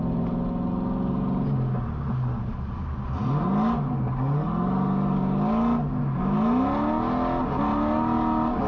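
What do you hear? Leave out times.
C5 Corvette's LS1 V8 engine pulling away and running at moderate revs.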